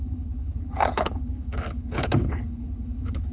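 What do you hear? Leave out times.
Steady low hum of a truck idling, heard inside the cab.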